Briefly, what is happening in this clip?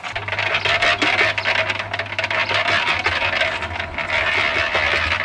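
Small electric concrete mixer running, its drum turning with a steady motor hum while a mix of crushed stone, sand and cement tumbles inside with dense gritty scraping and rattling.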